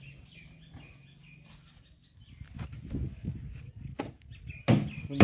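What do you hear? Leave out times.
Cloth wiping and hands handling a tractor's bodywork.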